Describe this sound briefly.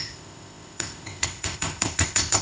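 Hammer tapping a steel punch to drive a stuck Zippo lighter's inner case out of its bottom case.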